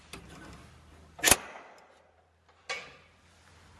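A few sharp metal clacks as a barrel bolt on a metal shower-room door is worked and the door is pulled open. The loudest clack comes about one and a half seconds in, and a lighter one follows near three seconds.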